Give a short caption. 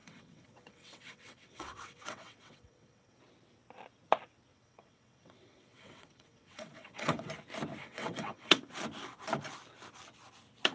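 Cloth rubbing and brushing against the microphone, with scattered clicks and a few sharp knocks.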